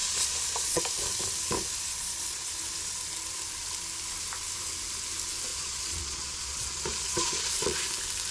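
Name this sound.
stir-frying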